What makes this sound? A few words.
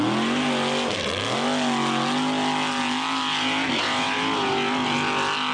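truck engine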